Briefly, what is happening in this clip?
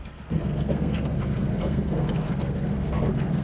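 A boat moving slowly at trolling speed: a low motor hum with water lapping and trickling along the hull.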